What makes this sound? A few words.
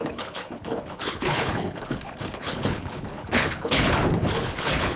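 impacts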